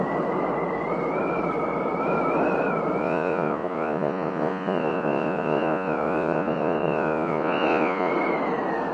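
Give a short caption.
Heavy rain pouring steadily.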